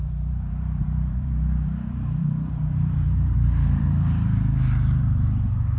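A motor vehicle's engine running, a steady low hum that grows louder toward the middle and eases off near the end.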